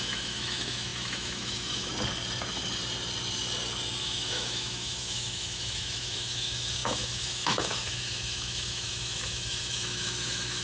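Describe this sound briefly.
Battery-powered GeoTrax toy train running along plastic track, its small motor giving a steady whine under a hiss.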